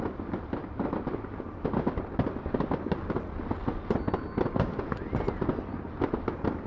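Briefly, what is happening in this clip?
A professional fireworks display going off: a dense, continuous barrage of overlapping bangs, pops and crackles, with no let-up.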